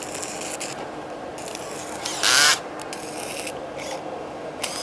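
A screwdriver working a screw out of a small welding machine's metal casing: irregular scraping, rubbing and ratchet-like clicking. There is a louder rasp about halfway through and a sharp click near the end.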